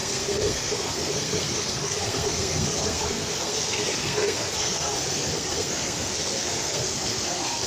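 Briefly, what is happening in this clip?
Heavy rain pouring onto pavement, roofs and parked cars as a steady hiss.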